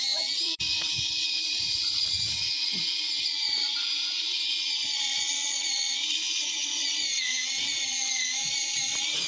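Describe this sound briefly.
Small electric drive motor and gears of an RC model tractor, a replica Mahindra Arjun Novo, whining steadily as it pulls a loaded trolley.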